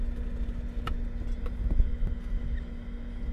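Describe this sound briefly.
Watercolor pencil drawing on a stretched canvas: short, scratchy strokes come at irregular intervals over a steady low hum.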